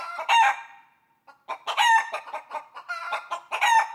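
Chicken clucking: runs of quick clucks broken by three longer, louder calls, with a short pause near the first second.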